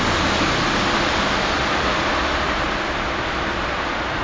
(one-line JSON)
{"title": "Favoriten, Wien, Österreich - underpass, main train station", "date": "2013-03-25 16:45:00", "description": "ambience of the underpass at the main train station - it´s used by car traffic, cyclists and pedestrians. You can also hear construction noise (the station is under construction) and the humming of the Gürtel-traffic\n- recorded with a zoom Q3", "latitude": "48.18", "longitude": "16.38", "altitude": "207", "timezone": "Europe/Vienna"}